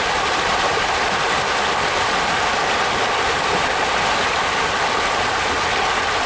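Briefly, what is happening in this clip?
Storm-swollen creek in flood, its muddy water rushing fast over a shallow riffle in a steady, unbroken roar.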